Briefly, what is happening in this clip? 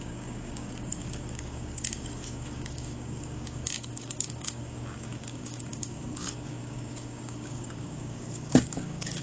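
Small plastic toy doctor-kit pieces being handled.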